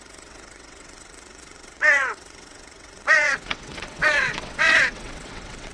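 Crows cawing: four harsh caws, each dropping in pitch at the end, starting about two seconds in, over a faint steady hiss.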